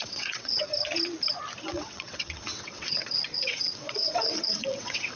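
A cricket chirping outdoors at night: a few runs of four or five quick, high-pitched pulses, over faint distant voices.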